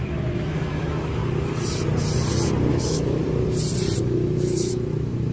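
Aerosol carburettor cleaner hissing in about five short sprays through its red straw nozzle into a dirty motorcycle fuel injector, starting about one and a half seconds in. A steady low rumble runs underneath.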